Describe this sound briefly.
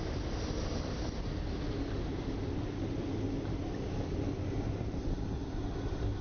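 Roller coaster train of Full Throttle, a Premier Rides launched steel coaster, running on its steel track: a loud, steady rumble of wheels on the rails mixed with wind rush.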